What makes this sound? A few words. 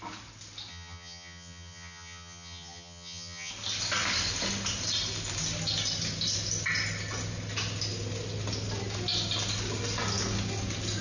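frying fish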